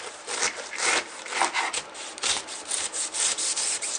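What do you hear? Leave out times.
Chef's knife sawing through a whole pineapple on a wooden cutting board, crunching and rasping through the tough rind. A few slow strokes come first.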